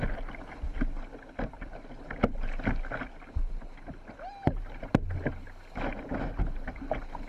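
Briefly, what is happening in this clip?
Whitewater rapids rushing around a kayak, with repeated sharp splashes and knocks of the paddle blades striking the water and the boat.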